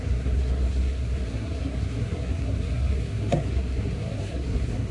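Steady low rumble of background noise, with a single sharp click about three and a half seconds in.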